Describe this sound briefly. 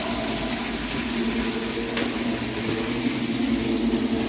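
N-scale model train running fast on its track, the small electric motor of the BB304 model locomotive whirring with a steady hum under a higher hiss of wheels rolling on the rails. The controller is turned up to speed 7 of a maximum 10.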